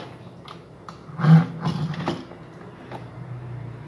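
Handling noise from a speaker's amplifier circuit board being shifted against its metal control panel: scattered light clicks, with a louder knock and scrape about one and a half seconds in.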